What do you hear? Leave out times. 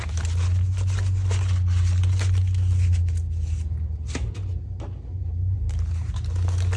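Paper banknotes being handled and counted by hand, with crisp rustles and flicks as the bills are fanned and slid into a binder cash-envelope pocket, over a steady low hum.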